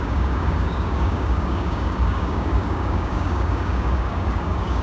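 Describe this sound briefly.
Steady low background rumble.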